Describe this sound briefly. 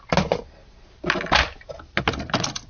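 Insulated crimp connectors and ring terminals rattling in a plastic compartment organizer box as they are rummaged through.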